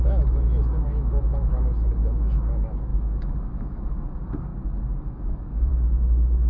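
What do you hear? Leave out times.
Car cabin noise while driving: a steady low rumble of engine and tyres that swells and eases with speed.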